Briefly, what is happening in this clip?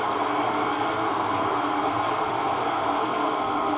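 Kettle heating water toward the boil.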